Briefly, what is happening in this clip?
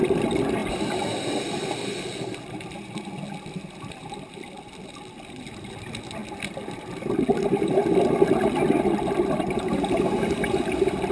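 Underwater scuba breathing: a diver's regulator exhaust bubbling and gurgling in three long surges of exhaled bubbles, with quieter spells between them while the diver inhales.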